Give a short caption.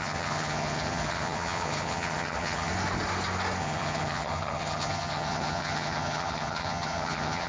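Ultra T1500 tracked trommel screen working: a steady engine hum under a constant dense rattle of soil and stones tumbling through the rotating drum and dropping off the conveyors.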